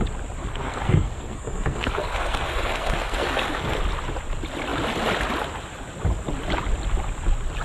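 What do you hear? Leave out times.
Kayak moving on choppy water: irregular slaps and splashes of water against the hull, with wind rumbling on the microphone.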